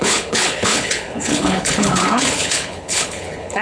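Sanding sponge rubbed in quick, short rasping strokes along the edge of a paper-covered wooden drawer front, taking off the overhanging decoupage paper; the strokes are densest in the first second. A voice murmurs briefly midway.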